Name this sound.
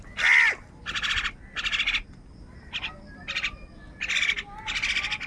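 crow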